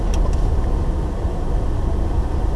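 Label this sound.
car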